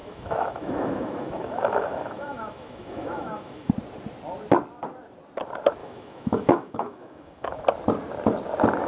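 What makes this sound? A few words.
paintball marker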